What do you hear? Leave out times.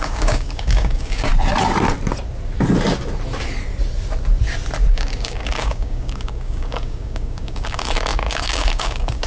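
A trading card box being opened and its foil-wrapped card pack torn open by hand.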